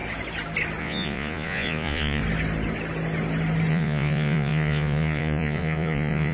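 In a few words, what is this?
chickens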